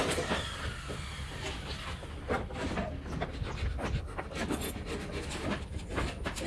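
Construction-site activity: irregular knocks and clatter of timber and metal, opening with a brief loud burst of noise.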